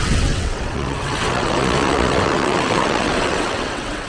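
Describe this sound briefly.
Small ocean waves breaking and washing up the sand at the water's edge, swelling and ebbing as each one runs in. Wind buffets the microphone.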